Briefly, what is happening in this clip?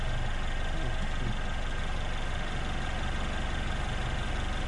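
Car engine idling steadily with the hood open, running after being started for a battery cranking test.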